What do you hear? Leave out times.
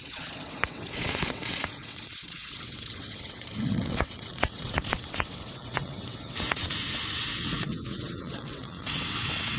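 Automatic MIG welding torch arcing along a corrugated sheet seam: a crackling, spitting arc full of sharp pops, with stretches of louder hiss that start and stop abruptly several times.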